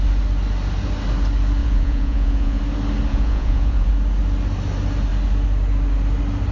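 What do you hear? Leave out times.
An SNCF train on the station tracks.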